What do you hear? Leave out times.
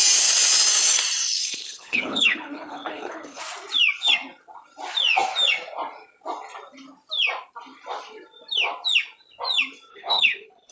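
Hand-held electric planer running on a wooden plank, its motor whine wavering up and down in pitch as the blade takes the wood.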